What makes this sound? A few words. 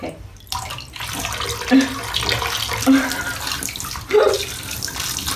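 bath tap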